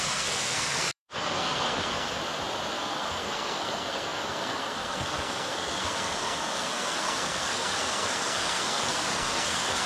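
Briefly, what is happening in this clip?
Small waterfalls and a cascading mountain stream making a steady, full rush of falling water.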